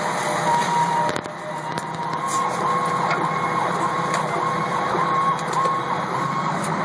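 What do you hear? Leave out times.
Fire engine siren heard from inside the cab, over the truck's engine running.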